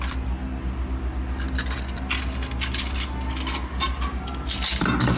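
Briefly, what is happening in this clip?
A round metal tin and the nested stainless-steel ring cutters inside it handled by hand: irregular metallic clinks, taps and scrapes as the lid comes off and the rings knock together, some of them ringing briefly.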